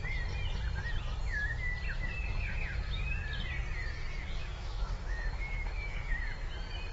Barlovento, Spanien - Birds, Insects and a Quad
Birds, Insects and a Quad
A vibrant nature environment with lots of birds and insects is used as a playground for some individual fun.